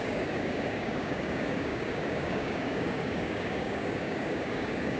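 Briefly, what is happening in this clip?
Steady, even rushing of flowing water, a constant low roar without breaks.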